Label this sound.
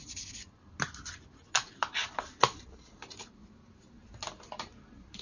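ink applicator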